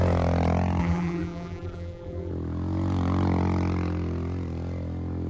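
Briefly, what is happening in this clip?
Modified ATV engine revving up and down repeatedly as it is ridden hard on dirt.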